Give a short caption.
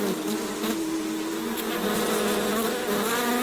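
A swarm of bees buzzing steadily: many overlapping wing hums that waver slightly in pitch, with no break.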